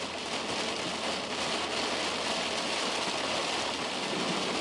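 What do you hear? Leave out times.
Heavy rain drumming on the car's roof and windshield, heard from inside the cabin as a loud, steady rush.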